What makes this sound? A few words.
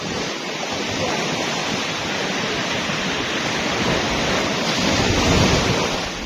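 ocean waves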